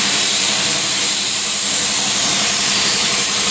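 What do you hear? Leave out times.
Gravity-feed spray gun hissing steadily as compressed air atomises paint onto a car bumper.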